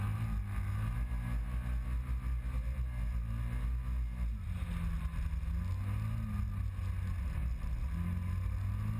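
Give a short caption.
Kawasaki Teryx side-by-side's V-twin engine running under way, its revs rising and falling over and over with the throttle as it drives across the sand.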